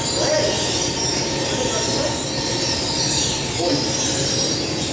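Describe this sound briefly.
Steady running noise of a commercial bakery's bread oven and extractor hood, with faint high metallic squeaks.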